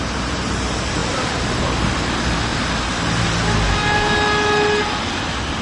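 City traffic on a rain-soaked street: a steady hiss of rain and tyres on wet asphalt under the low run of car engines. About four seconds in, a car horn sounds once for about a second.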